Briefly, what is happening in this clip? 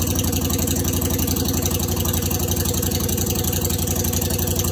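Honda Shadow Spirit 750's V-twin engine started cold after sitting in the cold: a click.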